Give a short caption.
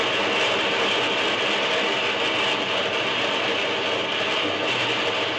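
Electric countertop blender grinding chopped coconut pieces in water.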